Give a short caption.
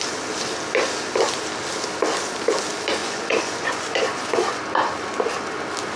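Wooden spatula stirring julienned carrots in a nonstick frying pan.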